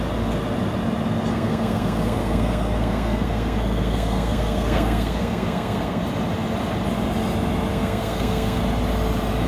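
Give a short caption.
JCB JS145W wheeled excavator's 4.8-litre four-cylinder JCB EcoMax diesel running as the machine drives, a steady engine note whose pitch steps slightly up and down a few times.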